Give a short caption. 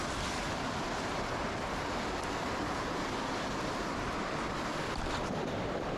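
Steady rushing water of a waterfall: an even, unbroken hiss, with a few brief clicks.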